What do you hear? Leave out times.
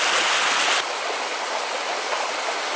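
Small waterfall pouring over rock into a shallow forest stream, a steady rushing splash.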